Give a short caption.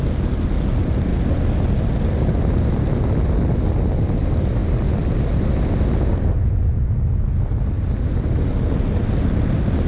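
Loud, steady wind rush buffeting the microphone of a camera on a Ducati motorcycle at road speed.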